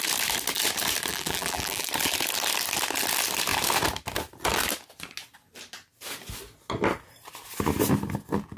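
Crinkly plastic blind bag crinkling and tearing steadily for about five seconds as it is opened and emptied. After that come scattered, softer rustles and crackles of a clear plastic wrapper being handled.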